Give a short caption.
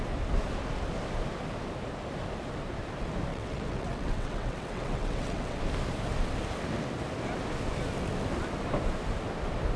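Ocean waves and surf washing steadily, with gusty wind rumbling on the microphone.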